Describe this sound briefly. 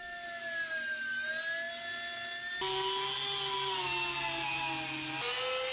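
Sandpaper rubbed by hand on a steel cleaver blade in quick back-and-forth strokes.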